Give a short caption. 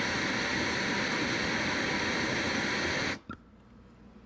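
Hand-held gas torch burning with a steady hiss, its flame held on a steel punch to heat it red hot.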